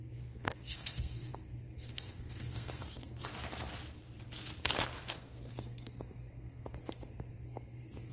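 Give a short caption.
A ferret scrambling through loose foam packing peanuts and over bubble wrap on a tile floor: scattered light clicks and rustling crinkles.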